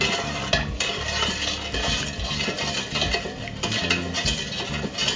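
A wooden spoon stirring liquid in a stainless steel bowl, a continuous swishing, with a couple of sharper knocks about half a second in and near the end. The stirring is to dissolve brown sugar in the warm sorrel drink.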